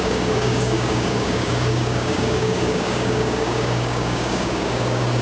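A boat engine running steadily inside a brick-lined canal tunnel: a continuous mechanical drone with a low hum.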